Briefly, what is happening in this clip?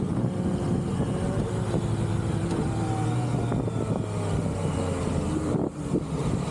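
The engine of a vehicle being ridden, running steadily on the move, its pitch drifting up and down as the speed changes, over a dense rush of road noise.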